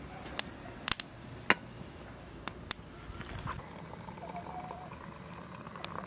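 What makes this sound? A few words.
pouring water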